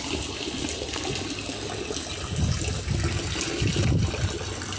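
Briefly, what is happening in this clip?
Water trickling and sloshing in a small fish pond.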